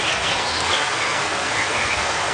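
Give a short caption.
Nature ambience: a steady hiss of rain.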